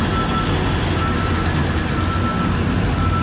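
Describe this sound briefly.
Heavy diesel engines of a mining haul truck and a Liebherr hydraulic excavator running with a steady low rumble.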